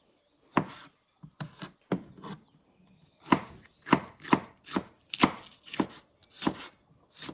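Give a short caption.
Kitchen knife slicing maxixe (West Indian gherkins) on a cutting board: a run of sharp, irregular knocks of the blade striking the board.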